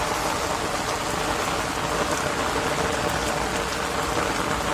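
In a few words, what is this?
rain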